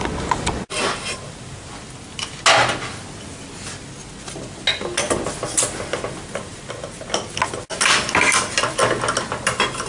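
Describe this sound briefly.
Steel hand tools clinking and clanking on a car engine's cylinder head.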